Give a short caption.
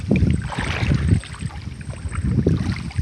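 Wind buffeting the microphone in uneven gusts, a low rumbling noise that rises and falls.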